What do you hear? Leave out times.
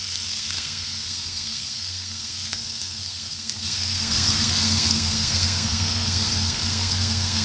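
Tomato wedges, green chillies and garlic sizzling in hot oil in a non-stick kadai while a spatula stirs them.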